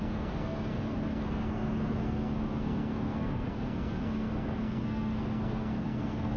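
A 300 hp outboard motor running at a steady cruising speed with an even hum, while the boat planes over the water, over a dense rush of water and wind.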